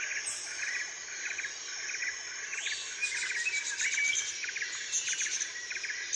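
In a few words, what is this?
birds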